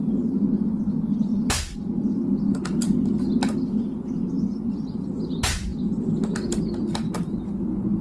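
Three silenced air rifle shots, each a sharp crack, about four seconds apart, with the metallic clicks of the action being cycled and reloaded after the first two. The rifle has a QGS silencer fitted. A steady low hum runs underneath.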